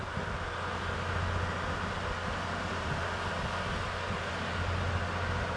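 An engine running steadily with a low, even hum.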